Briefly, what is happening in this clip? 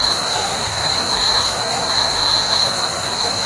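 Steady chorus of insects trilling at two high pitches.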